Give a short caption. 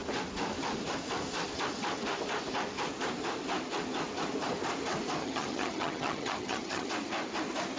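Steam locomotive working hard, heard from the carriages behind: a rapid, even chuffing of exhaust beats with a steady hiss of steam.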